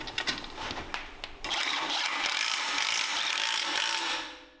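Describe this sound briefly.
Metal parts clinking and knocking as a CVT driver clutch is fitted onto a Predator 212cc engine's crankshaft.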